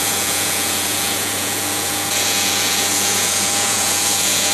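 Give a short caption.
CNC router spindle turning a 6 mm three-flute end mill at 12,000 rpm, cutting a finishing profile pass around a PEEK plastic part. It runs steadily, a held tone under an even rushing hiss.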